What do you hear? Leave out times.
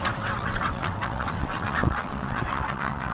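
A flock of white domestic ducks quacking continuously, many calls overlapping.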